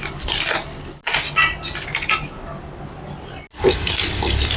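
Kitchen knife slicing through a red onion held in the hand, a run of short crisp cuts, with the slices dropping into a frying pan. A low steady hum comes in after about four seconds.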